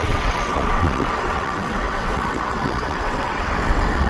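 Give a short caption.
Passenger train on the tracks beside the platform.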